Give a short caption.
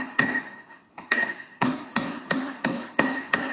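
Hand hammer striking hot steel on the horn of an anvil, bending the bar round into a ring.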